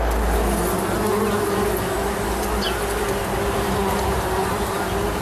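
Bumblebees buzzing at the entrance of their nest in a wooden bee box: a steady hum that wavers slightly in pitch.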